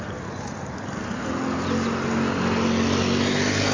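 Street traffic close by: a vehicle engine's steady hum comes up and grows louder from about one and a half seconds in, and a car passes close near the end with a rush of noise.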